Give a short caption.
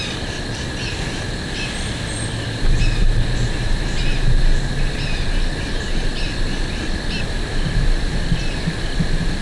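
Outdoor field ambience.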